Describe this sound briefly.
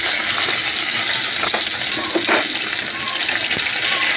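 Tilapia pieces sizzling in hot oil in a metal kadai, a steady hiss, while a metal spatula scrapes and clicks against the pan as the fried fish is lifted out.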